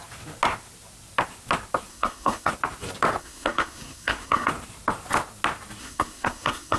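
Writing equations on a board: a run of sharp, irregular taps and knocks, about three a second, as the writing tool strikes the board.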